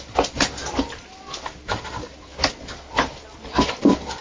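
A spoon stirring chicken pieces in gravy in a cooking pot, making faint, irregular clicks and scrapes against the pot, about a dozen in all. The loudest tap is at the very start, with two more near the end.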